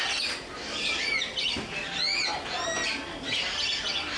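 Caged pet-shop birds chirping and squawking over one another: many short arched chirps and calls overlapping throughout.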